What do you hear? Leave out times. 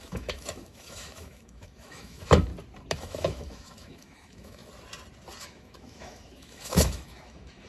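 Silicone spatula knocking and scraping against a Power XL Vortex air fryer's perforated basket while the rolls inside are turned over. A few scattered knocks.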